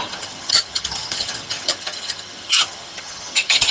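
Steel clinks and taps as a strap clamp, its nut and an open-end wrench are handled and set on a milling machine table: sharp clicks with quieter ticks between, loudest once about three-quarters of a second in, once near the three-second mark, and in a quick cluster near the end.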